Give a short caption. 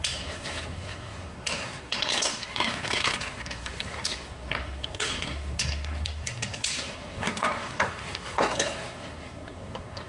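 Steel hand tools clinking and knocking: a socket wrench and long extension fitted to, worked on and taken off the accessory drive-belt tensioner. There are a dozen or so sharp, scattered clinks.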